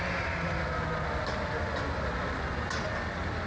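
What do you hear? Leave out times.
Kamov Ka-32 coaxial-rotor helicopter shutting down: its turbine engines wind down with a thin whine over a steady low rumble as the rotors slow.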